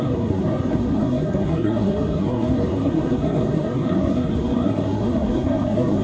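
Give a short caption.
Steady whine of a small camera aircraft's motors and propellers, heard from on board, over a heavy rush of air. The main pitch drifts slowly down.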